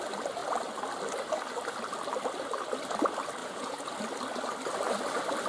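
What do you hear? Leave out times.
Charcoal crackling in a chimney starter, a steady run of small sharp pops and crackles.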